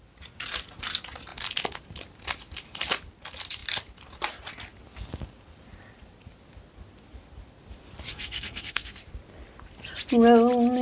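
Hands rubbing and rolling air-dry clay between the palms and fingers: a run of short, scratchy rubbing strokes that comes in two spells.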